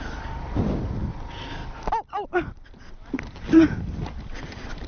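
Suzuki Van Van 125 motorcycle's single-cylinder engine running as the bike slides on a slippery muddy lane and goes down on its side into the undergrowth. The rider gives short cries about two seconds in and again near the middle, with brush and knocks from the fall.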